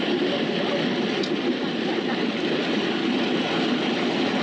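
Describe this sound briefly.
Narrowboat's inboard engine running steadily as the boat passes below and moves away, with a low rumble and the churn of its propeller wash.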